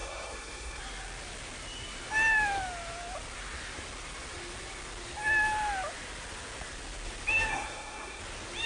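Kitten stuck up a palm tree, meowing: four thin meows a couple of seconds apart, mostly falling in pitch.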